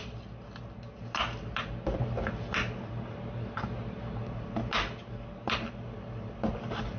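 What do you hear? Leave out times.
Kitchen knife cutting vegetables on a wooden cutting board: sharp, separate knocks of the blade striking the board.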